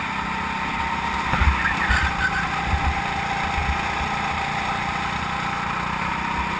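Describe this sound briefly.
Go-kart engine running steadily at speed, heard from on board the kart, its pitch shifting only slightly through the corners.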